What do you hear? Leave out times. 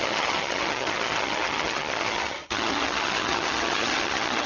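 Clear mountain stream water flowing over moss and stones.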